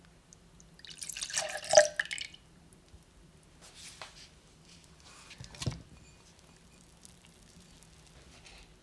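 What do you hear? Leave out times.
Kitchen prep sounds.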